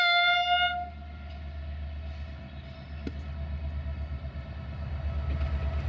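Diesel locomotive horn, a GM class 64 diesel-electric, sounding one short single-note blast of about a second. After it comes the low rumble of the locomotive's diesel engine, growing steadily louder as the train approaches.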